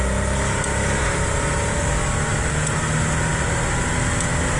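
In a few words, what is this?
car engine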